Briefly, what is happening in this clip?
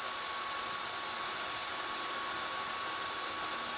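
Angle grinder grinding the teeth off a steel gear that a cordless drill spins as an improvised lathe: a steady motor whine over a harsh grinding hiss.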